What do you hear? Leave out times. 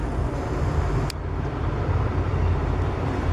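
Steady low engine rumble mixed with street traffic noise, broken by a few sharp clicks.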